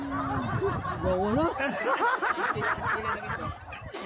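Several people laughing and chattering over one another, the laughter busiest about two seconds in and dying down near the end.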